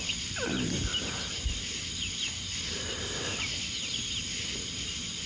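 Crickets and other night insects keep up a steady high chorus. Over it, young poultry peep in short, falling chirps. One longer call slides down in pitch about half a second in.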